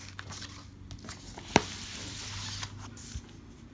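Paper workbook pages being turned and handled, with light rustling and crinkling, a sharp click about halfway through, and a second or so of paper sliding and rustling after it.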